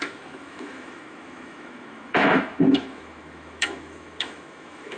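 Two sharp knocks about half a second apart, the first with a short ring after it, followed by two fainter clicks.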